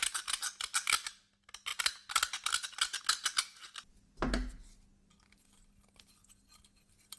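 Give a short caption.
Small metal parts and wire being handled on a steel workbench: scattered clinks and taps.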